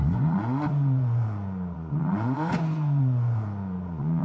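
BMW M3's twin-turbo straight-six free-revving at a standstill, heard from behind at the quad exhaust tips: three throttle blips, each rising quickly in pitch and then falling back. A sharp crack comes near the top of the second rev.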